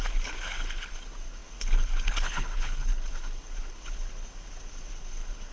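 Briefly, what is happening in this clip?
A landed musky thrashing and splashing in shallow water and wet mud at the water's edge, in two spells of slaps and splashes.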